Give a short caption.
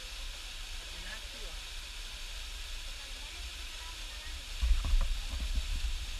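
Small waterfall splashing into a rock pool, a steady hiss of falling water.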